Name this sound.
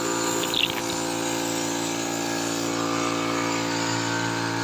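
air compressor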